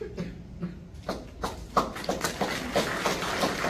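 Scattered audience clapping that starts about a second in and builds into a steady patter of many quick claps.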